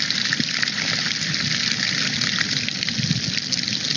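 Rainwater running down a metal rain chain hung from a roof spout: a steady rush of water with many small splatters.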